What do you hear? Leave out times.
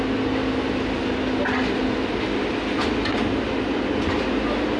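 VMZ-100 trolleybus heard from inside the passenger cabin while driving: steady rolling cabin noise with a low, even hum. A few short knocks or rattles sound through it.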